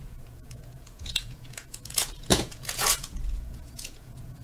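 Plastic foil wrapper of an Upper Deck hockey card pack being torn open and crinkling, in a cluster of several quick rips partway through.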